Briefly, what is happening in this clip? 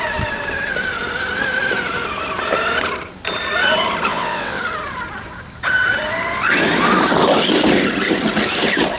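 Electric motor of a Traxxas E-Revo RC truck whining, its pitch rising and falling again and again as the throttle is worked on a climb.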